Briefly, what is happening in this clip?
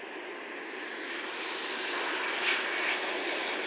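Jet engines of a Boeing 787-9 Dreamliner on final approach, a steady noise growing louder as the airliner comes in low and passes.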